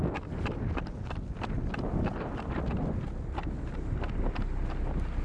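Wind buffeting the camera microphone while the wearer runs, with footsteps and jostling backpack gear thudding about three times a second. A truck engine runs low underneath near the end.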